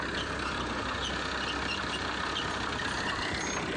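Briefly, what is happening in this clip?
Heavy diesel earthmoving machinery running steadily under load, with knocking and rattling over the engine.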